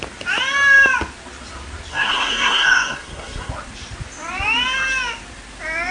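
Domestic cat meowing four times, each meow rising and then falling in pitch, with short gaps between them.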